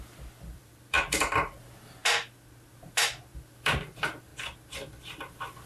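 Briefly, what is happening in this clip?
Small screwdriver working the screws on the back of a metal astronomy camera: an irregular string of light clicks and ticks, with a few louder knocks now and then.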